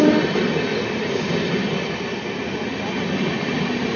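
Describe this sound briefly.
Two trains passing each other at speed, heard from an open coach door: a loud rush of air and wheel noise as the oncoming train reaches the door.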